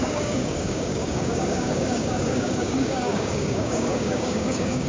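Steady low rumble of beach surf and wind, with faint voices mixed in.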